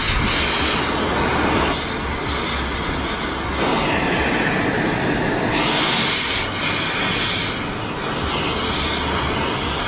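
Oxy-fuel torch flame hissing steadily as it melts through the steel wire of a flexible drain-cleaning shaft, fusing the strands so the cut end won't unravel. The hiss shifts in pitch a few times.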